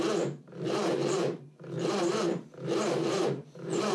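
Starter motor on a bench-mounted Reliant Regal 600cc engine spinning the engine over in a run of short bursts, about one a second, each a rasping whir.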